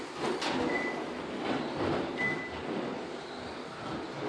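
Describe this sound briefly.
Several radio-controlled electric short course trucks racing on a carpet track: motor whine rising and falling as they speed up and slow down, with tyre noise and many sharp knocks from landings and hits against the track edges.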